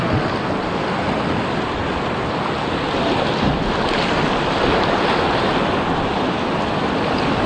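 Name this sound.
river rapids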